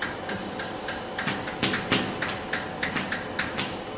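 Chalk writing on a blackboard: a quick, irregular run of short taps and scratches as each stroke of a formula is made.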